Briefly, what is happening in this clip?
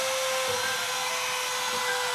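Handheld trim router fitted with a quarter-inch roundover bit, running at full speed and rounding over the edge of a wooden bed slat: a steady motor whine with cutting noise.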